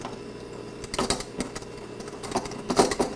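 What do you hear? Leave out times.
A stirring utensil knocking and scraping against a mixing bowl as a stiff flour-and-oil dough is stirred.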